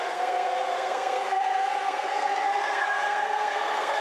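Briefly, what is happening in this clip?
Yamanote Line E231-500 series electric train pulling out of the platform.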